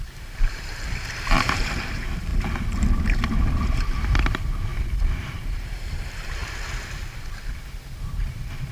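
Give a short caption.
Wind rumbling on the microphone and shallow sea water splashing and lapping around wading feet.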